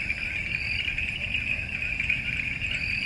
Soundscapes > Nature
Otra noche de grillos y ranas (Another night of crickets and frogs)
Otra noche de grillos y ranas cerca de la laguna, en La Matera, el 8 de abri de 2025, carca de las 11 y 43 pm. El registro fue realizado con ZOOM H6, usando la cápsula MS (Mid-Side). Luego fue editado con Audacity 3.7.3. Another night of crickets and frogs near the lagoon, in La Matera, on April 8, 2025, around 11:43 pm. The recording was carried out with ZOOM H6, using the MS (Mid-Side) capsule. It was then edited with Audacity 3.7.3. Hay en el corazón humano una generación perpetua de pasiones; de suerte, que la ruina de una es casi siempre el principio de otra. Reflexiones o sentencias y máximas morales de M. el duque de La Rochefoucauld (1824) - Narciso Alvaro. Reflexión: Retrata al corazón -metáfora del alma humana- como un hervidero perpetuo, un manantial que no cesa de brotar deseos, afectos, apegos, envidias o esperanzas, en un ciclo sin descanso ni redención… La pasión, en esta sentencia, no se extingue, solo se transforma.
Environment, Abasto, Nature, Crickets, Night, Ranas, Ambience, Laguna, Cricket, Birds, Lagoon, Frogs